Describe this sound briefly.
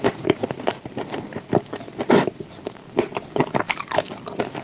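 Close-up crunching and chewing of hard, crumbly Turkistan-tile edible clay in the mouth: a steady run of irregular sharp crunches.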